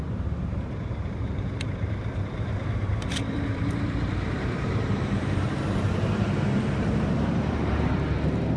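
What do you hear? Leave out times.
A heavy truck hauling a shinkansen car on a long trailer passes slowly with its escort traffic, diesel engines running low and steady.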